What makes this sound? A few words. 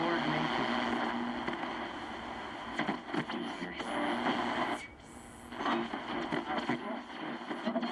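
radio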